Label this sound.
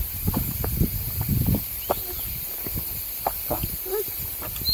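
forest ambience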